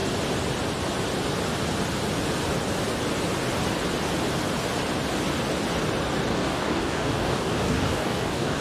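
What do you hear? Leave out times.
Ocean surf breaking over a rocky shore: a loud, steady rush of churning water, with no single crash standing out.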